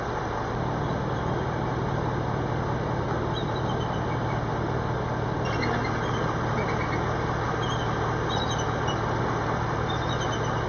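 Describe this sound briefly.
Fast river water rushing.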